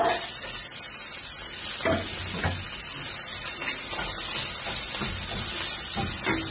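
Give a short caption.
Shredded chicken tipped from a wooden board into a non-stick frying pan of garlic.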